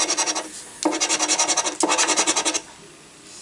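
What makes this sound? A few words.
scratch-off ticket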